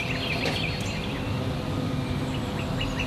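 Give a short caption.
Backyard songbirds singing outdoors.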